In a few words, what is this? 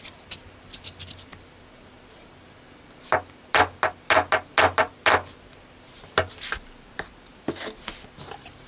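knocking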